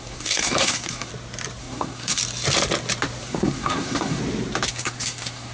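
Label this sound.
plastic sleeves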